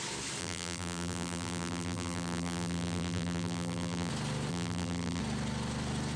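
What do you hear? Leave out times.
Trailer-mounted wood chipper's gas engine running steadily while pine branches are fed through it, with short bursts of shredding noise as branches are chipped.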